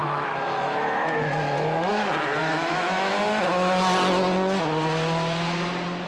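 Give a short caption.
World Rally Car's turbocharged four-cylinder engine running hard on a stage, its pitch climbing and dropping again and again as it revs up and shifts through the gears.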